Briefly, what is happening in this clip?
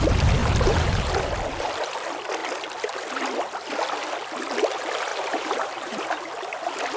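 Water lapping and rippling, a steady splashy hiss.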